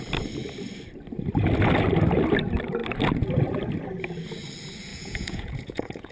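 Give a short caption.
Scuba diver breathing through a regulator underwater.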